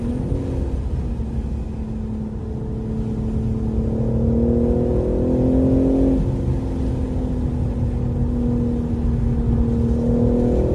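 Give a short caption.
2023 BMW M3 Competition's twin-turbo straight-six under hard acceleration through the gears.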